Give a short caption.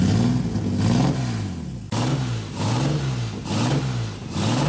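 Datsun 240Z's naturally aspirated RB25 straight-six on individual throttle bodies, revved hard.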